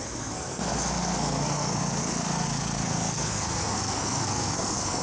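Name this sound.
traffic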